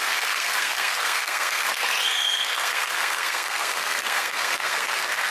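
Audience applauding steadily, with a single whistle that rises and then holds briefly about two seconds in.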